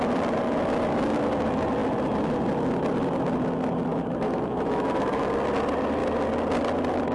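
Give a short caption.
Motorcycle engine running at road speed, its pitch rising and falling gently as the throttle is worked through the curves, over a steady rush of wind and road noise.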